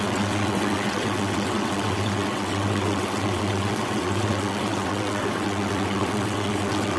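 Steady soft hiss of a wok of potato and cauliflower curry cooking over a low gas flame, with a low steady hum underneath.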